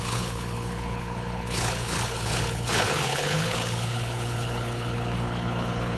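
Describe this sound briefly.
Takyo TK3000 banana-stem chopper with a 3 kW electric motor, shredding a banana stalk with a rough, steady chopping noise over the motor's hum.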